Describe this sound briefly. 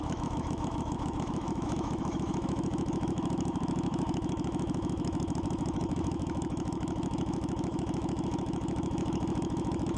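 A go-kart's 670cc Predator V-twin engine running steadily under way.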